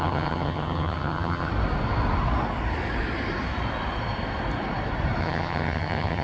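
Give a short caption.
Irish Rail 071 class diesel locomotive's EMD two-stroke V12 engine running under load as it hauls a laden spoil train away, with the wagons rumbling over the track. The sound slowly fades as the train draws off.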